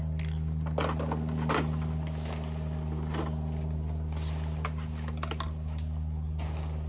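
Dome tent being raised: nylon tent fabric rustling, with a few sharp clicks and knocks from the tent poles, over a steady low machine hum.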